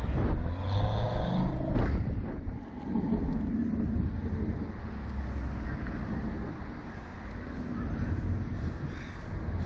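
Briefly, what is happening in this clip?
Wind rushing over the onboard camera's microphone as the Slingshot reverse-bungee capsule swings and bounces.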